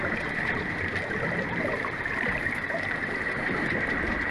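Underwater ambience: a steady wash of water noise with a low rumble, a faint steady high tone and scattered faint clicks.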